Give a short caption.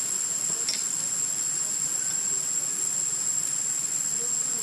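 Steady, high-pitched drone of insects in the forest canopy, holding one shrill tone throughout.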